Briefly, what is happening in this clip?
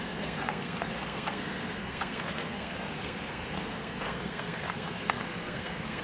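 Light plastic clicks and taps as a toy train carriage is handled and coupled on plastic track, scattered over a steady hiss.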